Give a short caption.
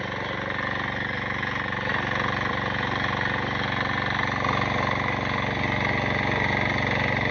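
9 hp walk-behind power tiller's single-cylinder diesel engine running steadily under load as its rotary tines churn dry soil.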